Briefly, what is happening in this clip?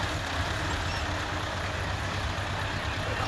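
Diesel engines of heavy truck tractor units, a Scania and a Volvo, running with a steady, loud low rumble as they drive slowly past.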